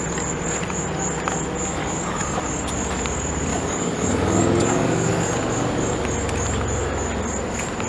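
Crickets chirping steadily in an even pulsing rhythm, with a car passing on the road, its rumble swelling about halfway through and fading near the end.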